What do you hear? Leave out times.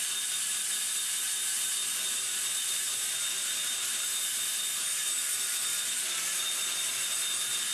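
Die grinder running steadily with a burr cutting into the aluminum exhaust port of a Dart Pro One big-block Chevy cylinder head, removing raw material from the port.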